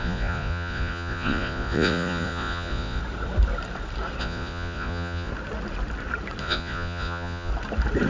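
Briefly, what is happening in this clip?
Underwater sound on a wreck dive.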